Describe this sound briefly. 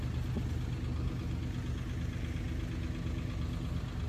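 An engine idling steadily, a low even rumble throughout.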